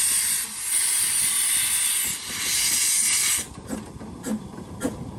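Narrow-gauge steam locomotive hissing steam in three long surges, stopping abruptly a little under three and a half seconds in, followed by a run of light, regular clicks about two a second.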